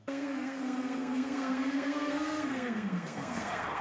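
Rally car engine held at high revs, then the revs fall away about three seconds in.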